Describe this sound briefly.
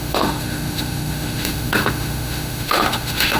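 Pickleball rally: paddles hitting the hollow plastic ball, four sharp pops at uneven intervals.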